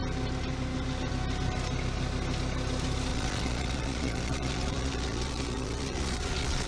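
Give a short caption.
Tractor engine running steadily while driving a GeoTech Pro KFM 170M hammer flail mower through the PTO shaft, shredding dry grass and brush. Occasional sharp cracks of twigs are heard through the steady sound.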